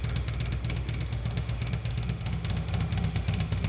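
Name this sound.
motorcycle exhaust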